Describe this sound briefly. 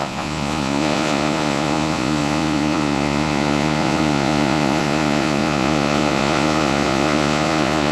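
JCB backhoe loader's diesel engine running steadily while the front bucket pushes and levels mud.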